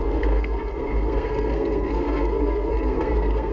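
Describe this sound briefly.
Steady wind rush and road rumble picked up by a bicycle-mounted camera while riding along a paved road.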